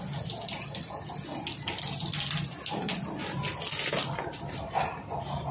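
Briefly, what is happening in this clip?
Water spraying from a garden hose onto plants and ground: an uneven hiss with scattered small clicks.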